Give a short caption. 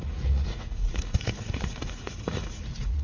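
Reformed blocks of pressed iron oxide powder and cornstarch being crushed, crumbling with a dry, crackling crunch that swells and eases in waves.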